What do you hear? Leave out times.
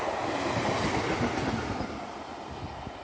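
Express train of passenger coaches hauled by a WAP-4 electric locomotive passing at speed: a steady rush of wheels on rail with repeated clickety-clack swells as the bogies cross the rail joints.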